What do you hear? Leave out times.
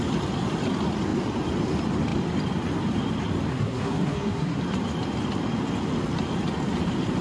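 1/8-scale live steam Pacific locomotives running on the track: a steady low running noise.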